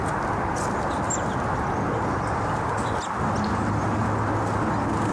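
Steady low outdoor background rush with faint, scattered high ticks.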